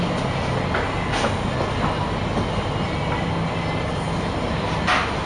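Steady mechanical hum and rumble of room machinery, with a few faint clicks and a sharper knock about five seconds in.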